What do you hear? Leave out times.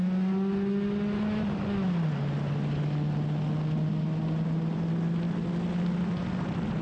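Enduro race car engine running hard at speed, its pitch climbing and dropping back several times as the throttle comes on and off.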